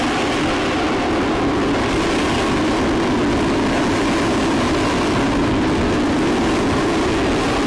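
Lockheed Martin F-35B's Pratt & Whitney F135 turbofan jet engine running in flight, a steady rushing noise with faint steady tones in it.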